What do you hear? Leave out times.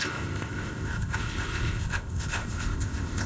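Razor blade scraping stuck-on gasket material off the sealing flange of a small engine's aluminium crankcase, in light hand strokes with scattered small ticks over a low steady hum.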